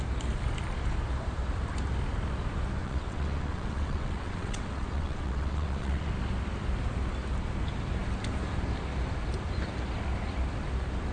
Entrada a la dársena de Fuengirola a las 6.45 de la mañana/ entry to the Fuengirola dock at the 6:45 am
Fuengirola, Spain, 18 July 2012